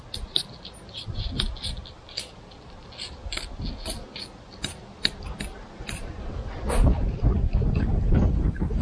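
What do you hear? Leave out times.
Fillet knife cutting a fillet off a whole mahi-mahi on a plastic cleaning table: scattered clicks and scrapes as the blade runs through the skin and along the bones.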